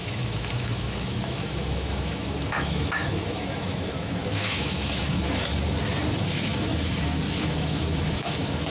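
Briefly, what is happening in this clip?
A steel spoon stirs and scrapes potato pieces with peanuts and curry leaves in a steel kadhai, clinking sharply and irregularly against the pan.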